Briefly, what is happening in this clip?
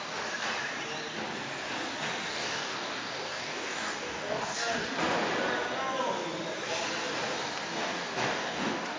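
Radio-controlled short-course trucks racing on a dirt track: a steady din of motor whine and tyre noise, with brief high whines that rise and fall as trucks accelerate and brake.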